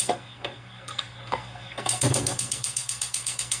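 Gas stove burner igniter clicking in rapid, even ticks, about nine a second, as the burner under the wok is being lit. A short burst of clicks comes right at the start, then after a pause a longer run from about halfway in.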